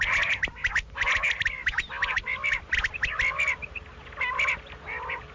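Common quail calling: a rapid, irregular string of short, sharp call notes and clicks, several a second, thinning out over the last couple of seconds.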